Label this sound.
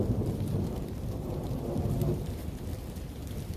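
thunder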